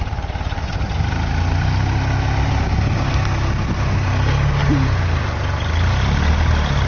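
Rock crawler buggy's engine running at low revs as it crawls over boulders, its pitch rising and falling a little with the throttle.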